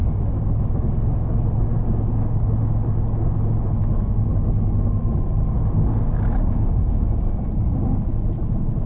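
Semi truck's diesel engine running steadily at low speed, heard from inside the cab as a deep drone with road noise. A brief hiss comes about six seconds in.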